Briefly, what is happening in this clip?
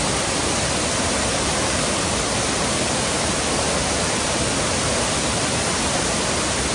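Waterfall cascading as white water over boulders: a loud, steady, unbroken rush of water.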